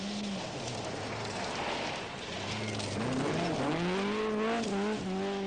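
Ford Escort Mk2 rally car's four-cylinder engine revving hard on a gravel stage, its pitch climbing and dropping back several times with the gear changes, over a hiss of tyres on gravel.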